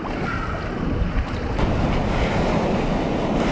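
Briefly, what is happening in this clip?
Surf washing over shore rocks, with heavy wind buffeting on the microphone.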